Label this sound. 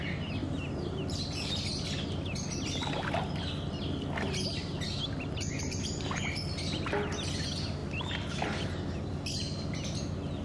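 duckling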